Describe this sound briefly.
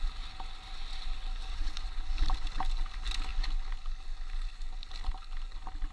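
Mountain bike descending a rough dirt trail at speed: heavy wind rumble on the chest-mounted camera's microphone.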